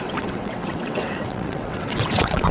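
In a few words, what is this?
water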